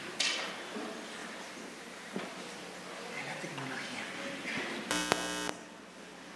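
A short, loud electrical buzz from the room's sound system, lasting about half a second near the end, of the kind heard when an audio cable is plugged into a live amplifier. Faint murmuring voices and a couple of light knocks sit underneath.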